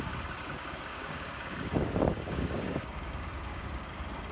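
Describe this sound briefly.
Farm tractor's diesel engine running under load, trying to pull a trailer loaded with bricks with its rear wheels dug into the dirt.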